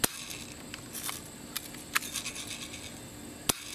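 Two sharp BB gun shots about three and a half seconds apart, with a few fainter ticks between them. The shots miss, as the can stays standing.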